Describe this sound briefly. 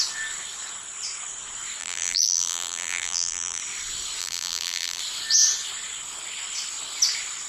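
Outdoor ambience of birds and insects: a steady high insect drone.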